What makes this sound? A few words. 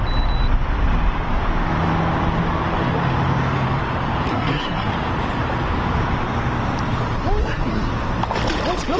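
fish splashing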